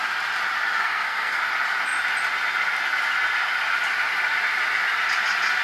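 Model freight train of piggyback flatcars rolling past on the layout track, with a steady rolling noise of the wheels on the rails and a few faint light ticks.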